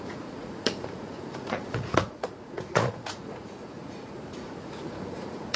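Sharp plastic clicks and knocks from handling a quadcopter and its radio transmitter on a workbench: a cluster of them between about a half and three and a half seconds in, and two more near the end, over a steady background hiss.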